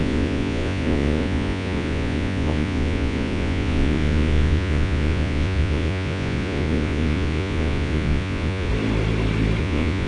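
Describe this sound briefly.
A steady low hum, like a small motor or fan running.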